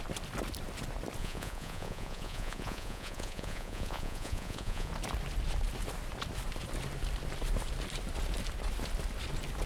Warsztaty Ucho w Wodzie z grupą Warsztatu Terapii Zajęciowej.
Gdańsk, Poland